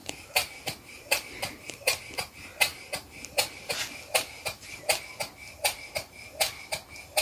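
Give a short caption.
Stuart model beam engine running steadily on compressed air.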